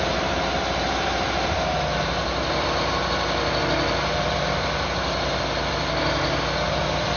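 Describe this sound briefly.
Case IH Quad Track tractor's diesel engine running steadily at low speed, a constant hum with no change in pitch or load.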